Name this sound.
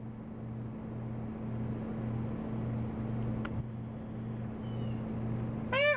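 peacock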